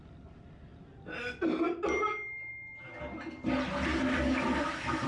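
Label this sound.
toilet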